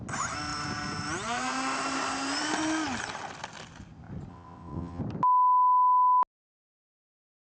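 Model A-10's twin ducted fans spooling up with a rising whine, holding, then winding down and fading after about three seconds. Then a loud steady single-pitch beep for about a second, cut off abruptly into dead silence.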